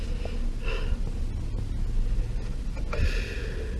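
Hands moving wires and parts inside the washer's base: faint rustling and handling noise, with one dull thump near the end.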